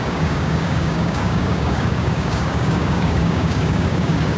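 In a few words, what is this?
road traffic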